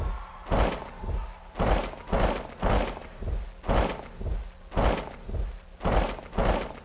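Heavy percussion hits of a hip-hop stage intro beat, deep thumps with a sharp crack, evenly spaced about twice a second.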